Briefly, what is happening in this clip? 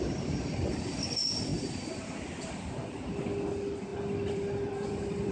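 ED4MK electric multiple unit running past at close range: a dense rumble with repeated wheel knocks over the rail joints.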